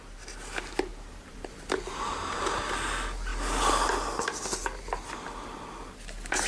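White plastic sushi-maker tube being handled: a few light plastic clicks and knocks, with a soft rushing noise in the middle.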